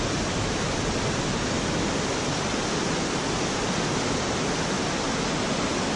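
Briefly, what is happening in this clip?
Steady rush of a mountain creek's water tumbling over stones.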